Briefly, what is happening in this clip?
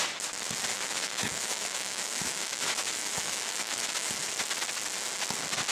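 Wolff Phoenix 25-shot consumer fireworks cake firing.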